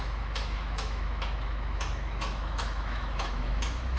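Mobile crane's engine running with a steady low rumble as it lifts a load, over a regular sharp clicking about twice a second.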